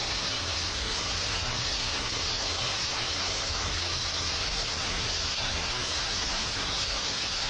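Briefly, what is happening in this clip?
Steady rain falling onto pool water and grass.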